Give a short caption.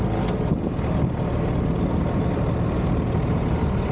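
BMW R1250 GS boxer-twin motorcycle engine running under way on a dirt track.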